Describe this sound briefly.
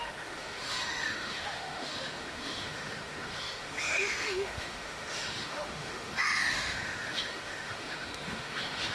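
A flock of gulls calling over and over.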